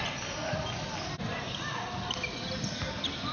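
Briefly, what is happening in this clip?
Indoor basketball game sounds: a ball bouncing on the hardwood court, short high shoe squeaks and scattered voices, echoing in a large gym.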